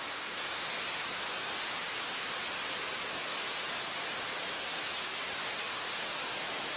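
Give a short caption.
F/A-18 fighter's twin jet engines on a carrier flight deck: a whine that falls slowly in pitch.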